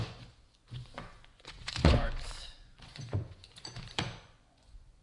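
Bagged brake-kit hardware and parts being handled and set down on a table: a series of about six knocks and thunks, the loudest about one and a half seconds in, followed by plastic bags crinkling, with a light metallic ring on a couple of knocks near the end.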